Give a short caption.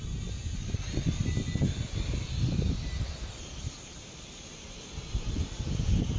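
Small toy camera quadcopter's four electric motors and propellers whining in flight, a high whine that wavers in pitch as the throttle changes. Gusts of wind buffet the microphone underneath.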